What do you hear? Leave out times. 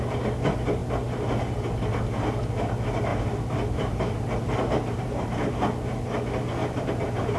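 Electrolux EFLS517SIW front-load washer in its wash cycle: the drum tumbles wet laundry with irregular sloshing and splashing over a steady motor hum.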